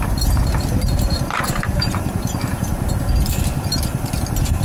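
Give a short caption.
A plastic egg case being opened and eggs handled: a few light clicks and knocks of plastic and eggshell, over a low, uneven rumble.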